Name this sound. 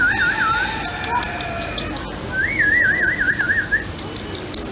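whistle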